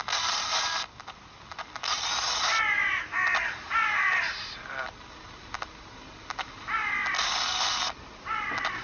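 Panasonic pocket radio modified as a Panabox ghost box, sweeping the FM band: faint clicks as it steps between frequencies, short bursts of static hiss, and clipped fragments of broadcast sound between them.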